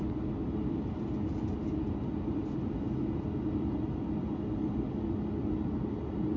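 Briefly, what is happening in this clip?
Boeing 737-9 Max with its CFM LEAP-1B engines running steadily, heard as an even drone inside the cabin with a constant low hum, without spooling up.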